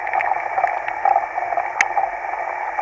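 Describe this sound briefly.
Mountain bike riding a wet, muddy trail in heavy rain, heard from a camera mounted on the bike: a steady rushing of rain, wind and tyres with many small clicks and rattles.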